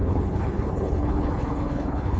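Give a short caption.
A steady engine drone with slowly drifting pitch, the loudest thing throughout. Over it, a few light clicks and scrapes of a utility knife cutting into a graft's wood.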